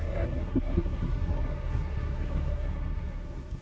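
Steady low outdoor rumble, with a person's voice briefly at the start.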